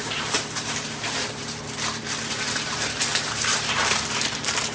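Snack packaging being handled off-frame: irregular crinkling and rustling of the plastic and foil wrappers, over a low steady hum.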